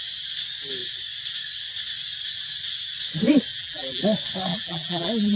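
Steady high buzzing of insects in the forest, with indistinct low voices, or calls like voices, coming in a little past halfway.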